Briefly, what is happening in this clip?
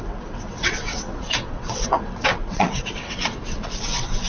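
Sheets of card stock and designer paper handled and shuffled on a craft mat: faint rustling with scattered soft taps and ticks as the pieces are picked up and laid down.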